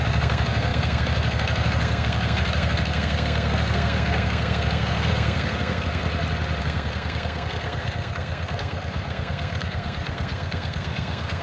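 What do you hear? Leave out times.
Single-cylinder diesel engine of a homemade ledok dump truck running steadily.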